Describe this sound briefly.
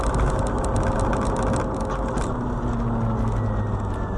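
Steady road and engine noise of a car travelling at highway speed, heard from inside the cabin.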